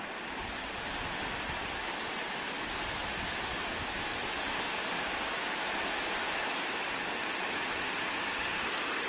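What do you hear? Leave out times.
Heavy rain pouring down in a steady downpour, a dense, even hiss that holds without let-up.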